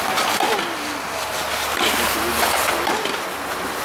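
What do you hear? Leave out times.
Tennis ball struck back and forth with rackets in a rally.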